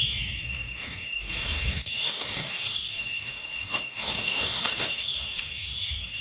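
Steady high-pitched insect chorus, several unchanging pitches ringing together, with light rustling of dry leaf litter and small scrapes as a mushroom is pulled up and its base trimmed with a knife. The sound breaks off for an instant about one and a half seconds in.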